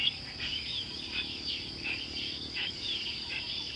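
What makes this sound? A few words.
insects and birds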